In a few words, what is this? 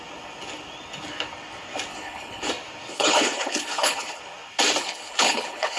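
sticks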